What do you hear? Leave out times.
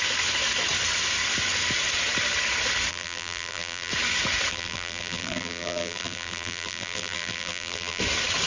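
Oxtail pieces searing in hot coconut oil in a pot.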